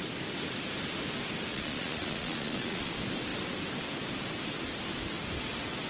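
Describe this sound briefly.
Pacific Ocean surf breaking offshore and washing up the beach: a steady, even rushing wash. Wind on the microphone adds short low rumbles throughout.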